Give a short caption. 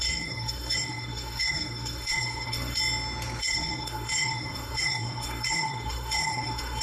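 A narrow-gauge train rolling slowly, heard from on board.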